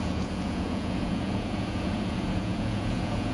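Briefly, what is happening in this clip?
A DHC-6 Twin Otter's two PT6A turboprop engines and propellers running steadily, heard from inside the cabin as a constant low drone with no rise in power.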